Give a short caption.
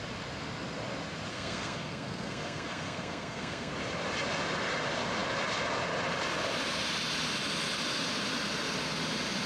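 Airbus A350-941's Rolls-Royce Trent XWB jet engines running at low ground power as the airliner rolls past, a steady rumble with a faint high whine.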